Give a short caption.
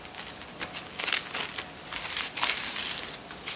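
Plastic cling wrap crinkling in scattered rustling bursts as it is stretched and pressed over a container.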